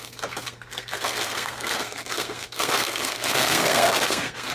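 Clear plastic bag crinkling as it is worked open and a shirt is pulled out of it. The crinkling is loudest in the second half and stops near the end.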